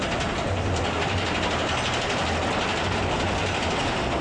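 Schwarzkopf steel roller coaster train running along its track: a steady, fast, dense clatter of wheels and track.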